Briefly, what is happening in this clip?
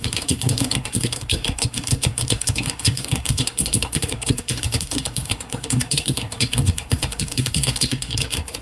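Fast, continuous typing on a Ferris Sweep 34-key split keyboard, at about 77 words per minute.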